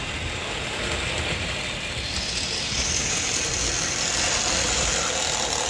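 Model Southern Pacific F-unit diesel locomotive running along the track. Its small motor and gears make a steady mechanical whir that grows slowly louder as it approaches, with a higher whine joining about three seconds in.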